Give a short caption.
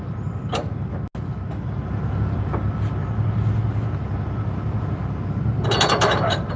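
Flatbed trailer strap winch being worked.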